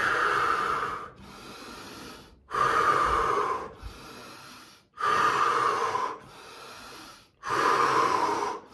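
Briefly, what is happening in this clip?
A person doing a guided breathing exercise, breathing deeply and rhythmically.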